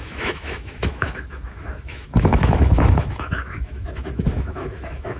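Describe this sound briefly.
Puppy panting while it tussles with a large plush stuffed toy.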